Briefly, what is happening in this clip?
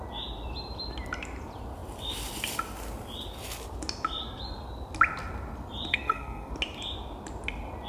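Small birds chirping in short, repeated calls, with a few sharp clicks among them.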